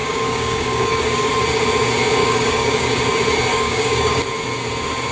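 KitchenAid Artisan stand mixer running steadily at medium speed, its flat paddle beating a creamed butter and sugar mixture in the stainless steel bowl.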